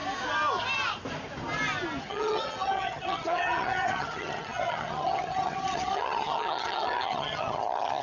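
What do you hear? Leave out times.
A sideline crowd of parents and children shouting and cheering over one another during a play.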